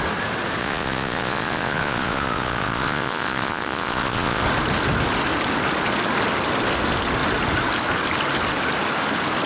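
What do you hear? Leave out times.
Floodwater rushing steadily across a flooded street.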